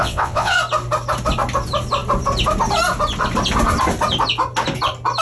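Chickens clucking rapidly and without a break, a dense run of short calls, several a second, some falling in pitch, with a few louder squawks among them.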